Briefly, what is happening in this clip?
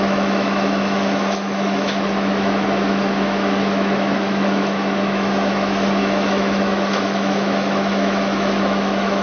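Industrial vacuum cleaner running steadily while its hose picks up flour dust: a constant hum and rushing noise, with a faint high whine that dips and rises in pitch several times. A few faint clicks come through.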